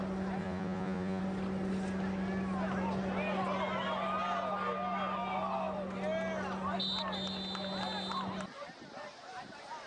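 Game sound from a high school football field: shouting from crowd and players rises and falls over a steady electrical hum. A referee's whistle blows for about a second and a half as the play ends in a tackle, then the sound cuts to quieter field noise.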